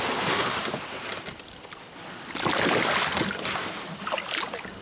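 Rainbow trout splashing at the water's surface as it twists out of the angler's hand beside the boat. There is one loud splash about two and a half seconds in, with lighter water noise before it.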